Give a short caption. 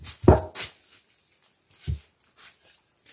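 Dry leaf litter and dead palm fronds crunching and rustling under footsteps and handling, in short separate bursts with some tearing and a few sharper knocks.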